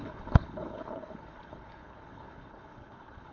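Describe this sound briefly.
Steady rush of river water and air on a camera microphone from a boat on a fast, silty river.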